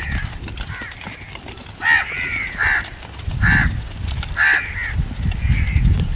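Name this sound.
crow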